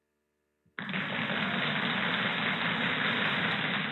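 About a second of silence, then a loud, steady rushing noise with a low rumble starts abruptly and carries on unchanged.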